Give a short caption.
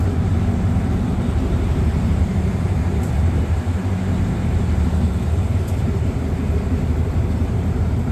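Twin Cummins LTA50L V16 diesel engines of a GE locomotive idling, a steady low drone that holds even throughout.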